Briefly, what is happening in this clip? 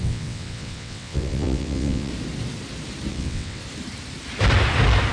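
Thunderstorm sounds in a dark ambient piece: low rolling rumbles of thunder.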